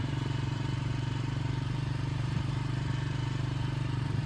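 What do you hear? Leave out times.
A vehicle engine running steadily at a constant speed.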